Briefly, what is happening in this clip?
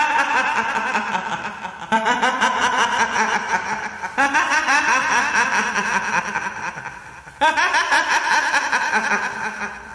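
Kuntilanak ghost laugh.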